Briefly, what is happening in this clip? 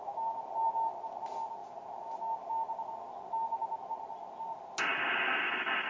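Receiver audio from a Ten-Tec Jupiter 538 HF transceiver being tuned across the 40 m amateur band: steady static with a Morse code tone through a narrow CW filter. Later the receive bandwidth is opened up in steps, so the hiss turns wider and brighter.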